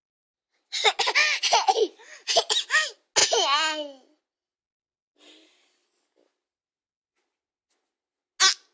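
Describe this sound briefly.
Toddler laughing.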